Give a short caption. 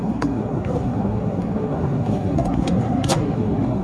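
Supermarket background noise: a steady low rumble, with a few faint clicks and knocks.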